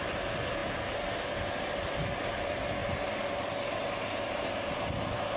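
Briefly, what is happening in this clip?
Claas Lexion 580R combine harvester running, a steady mechanical whine held over continuous machine noise.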